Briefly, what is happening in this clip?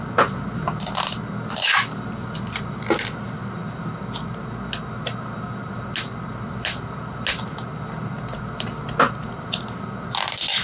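Hard plastic gachapon capsule clicking and tapping in the hands as it is turned and twisted open.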